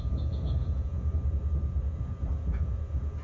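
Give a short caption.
Locomotive cab noise while shunting.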